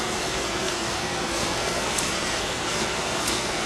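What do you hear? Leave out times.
A steady hum and hiss that holds unchanged throughout, with a constant low tone, the kind a machine running nearby makes, and a few faint high ticks scattered through it.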